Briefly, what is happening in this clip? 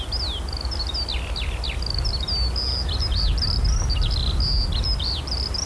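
Evening chorus of many songbirds: a dense mix of high chirps, whistles and trills.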